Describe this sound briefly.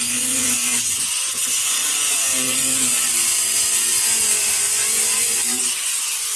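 Angle grinder cutting through metal.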